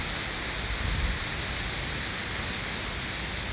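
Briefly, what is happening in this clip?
Wind buffeting the microphone: a steady hiss with a few low, gusty rumbles.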